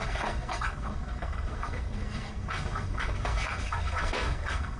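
Kittens moving about and playing: scattered light clicks and taps, a sharper click about half a second in and another just after four seconds, over a steady low hum.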